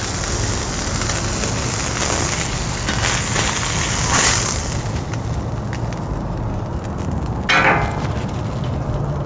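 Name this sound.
sizzling burger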